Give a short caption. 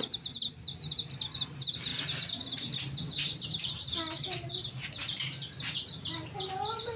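Baby chicken chicks peeping continuously, a dense flock of short, high, falling peeps.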